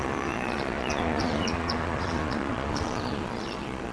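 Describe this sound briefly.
Federal Signal STL-10 siren coasting through its long winddown after the noon blast, a low faint steady hum.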